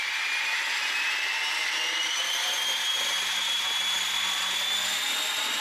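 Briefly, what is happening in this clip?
Align T-Rex 450 Pro electric RC helicopter spooling up.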